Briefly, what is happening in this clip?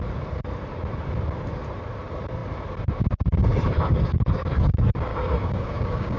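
Wind rushing over the microphone, with tyre noise, as a bicycle runs fast downhill.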